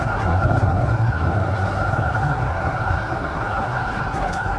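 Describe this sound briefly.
Tram running along its track, heard from inside: a steady whine over the rumble of wheels on the rails, with scattered light clicks.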